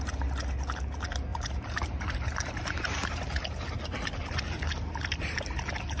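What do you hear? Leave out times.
Young husky breathing hard and moving about, worn out from running, with scattered small clicks and rustles.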